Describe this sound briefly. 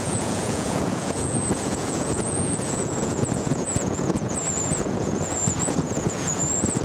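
Boat running at high speed on open water: wind buffeting the microphone and water rushing past the hull over the run of the outboard engines.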